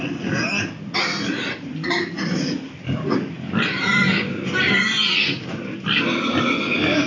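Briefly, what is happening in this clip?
Several pigs grunting on and off.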